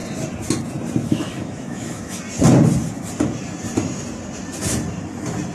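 Sheet-metal back cover of a washing machine knocking and rattling against the metal cabinet as it is fitted into place. There is one loud knock a little under two and a half seconds in, with several lighter taps and clicks around it.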